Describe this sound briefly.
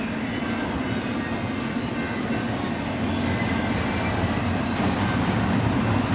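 Freight train cars rolling past on the rails.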